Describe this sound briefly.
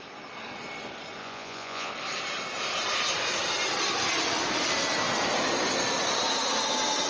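Airbus A320-232 jet airliner on landing approach passing low overhead.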